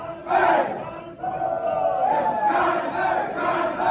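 A column of soldiers chanting a marching cadence in unison as they march, with short shouted lines and a drawn-out sung phrase about two seconds in.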